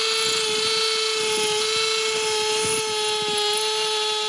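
Milwaukee 2804 M18 FUEL hammer drill in hammer-drill mode, drilling into concrete with a quarter-inch multi-purpose bit at high speed. The hammer mechanism engaging at about 32,000 beats per minute makes a loud, steady, high-pitched buzz. The buzz cuts off suddenly at the very end as the bit reaches its set depth.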